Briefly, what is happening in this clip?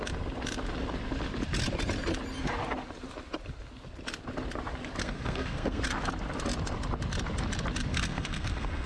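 Heavy wind buffeting on a moving camera's microphone over a deep rumble and constant rattling clicks, the noise of travelling fast over rough ground.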